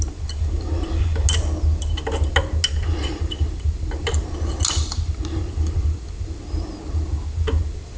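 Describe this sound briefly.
Locking-wire pliers and steel lock wire clicking and ticking as the wire is threaded and twisted through bolt heads on an engine block.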